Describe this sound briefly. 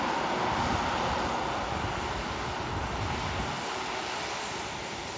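ATR 72-500 airliner's twin turboprop engines running with propellers turning as it moves along the runway.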